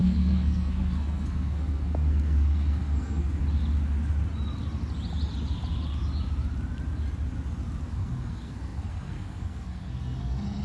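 Steady low rumble of distant city traffic, with small birds chirping briefly now and then.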